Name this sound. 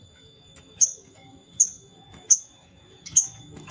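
sunbird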